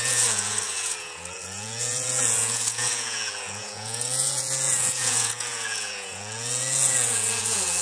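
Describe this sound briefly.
Gasoline brush cutter running with a metal blade, cutting grass and weeds.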